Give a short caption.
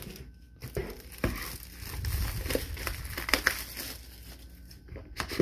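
Cellophane shrink-wrap crinkling and tearing as it is pulled off a cardboard trading-card box by hand, in irregular crackles with a few louder ones.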